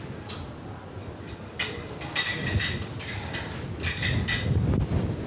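Scattered small clicks and rustles of handling noise in a room, with one sharp thump a little after four and a half seconds in.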